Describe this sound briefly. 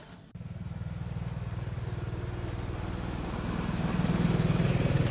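A 7¼-inch gauge ride-on miniature train's passenger cars rattle and click past over the rails.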